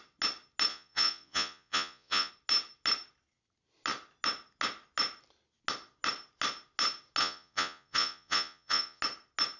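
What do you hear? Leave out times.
Rounding hammer blows on a hot iron thumbscrew blank held in tongs over a large fuller on the anvil, spreading the screw's two wings.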